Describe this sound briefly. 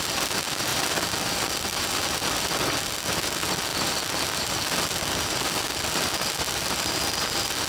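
A gold wire sparkler burning.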